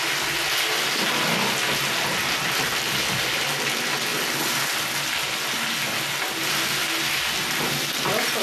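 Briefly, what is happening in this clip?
Frying pan of onions in hot oil sizzling loudly as tomatoes are tipped in.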